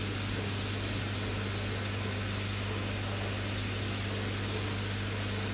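Aquarium pump humming steadily with a low, even drone, under a faint hiss of running water.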